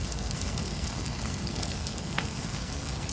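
Steady low rumble and hiss of outdoor background noise, with faint scattered ticks and crackles.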